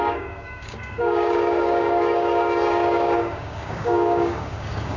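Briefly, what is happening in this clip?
Amtrak passenger train approaching, its locomotive horn sounding a series of long and short blasts over a growing low rumble.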